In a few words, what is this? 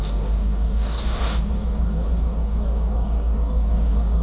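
diesel locomotive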